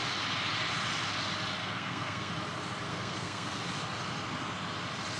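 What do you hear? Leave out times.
Claas Jaguar 820 self-propelled forage harvester running under load while chopping maize, a dense steady machine noise.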